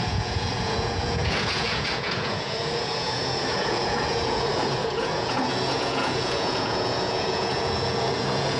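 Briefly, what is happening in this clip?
9,000-pound Badland electric winch running steadily as it pulls the drag car up the ramp into the truck.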